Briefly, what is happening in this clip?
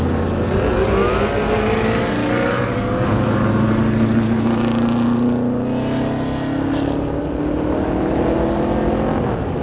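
A procession of vintage race cars accelerating past one after another, loud open engines rising in pitch through the gears and dropping back at each shift, with several cars often heard at once.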